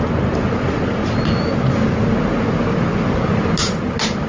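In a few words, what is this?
switch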